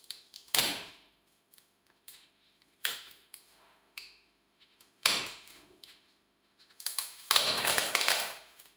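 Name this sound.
paper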